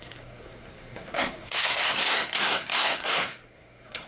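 Cordless impact driver running in a string of about six short bursts in quick succession, starting about one and a half seconds in, as it drives home the thermostat cover bolts on a Johnson 15 hp outboard's powerhead.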